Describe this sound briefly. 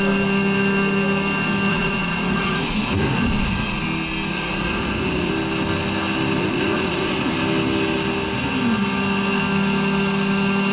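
Desktop CNC milling machine (model 7073) cutting aluminium: the spindle whines steadily at a high pitch as a small end mill cuts through the plate. Lower machine tones drop and shift in pitch several times as the cut moves.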